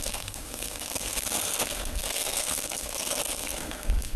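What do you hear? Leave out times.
Plastic packaging rustling and crinkling as bagged parts are handled and lifted out of a box, with a couple of soft knocks.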